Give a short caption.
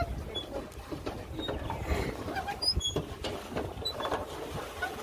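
Rowboat on a lake: irregular knocks and short high squeaks over a low rumble.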